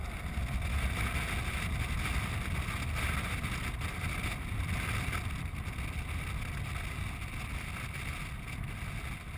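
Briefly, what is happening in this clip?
A land yacht rolling across a dry lake bed under sail: a steady rush of wind on the microphone over a low rumble from the wheels.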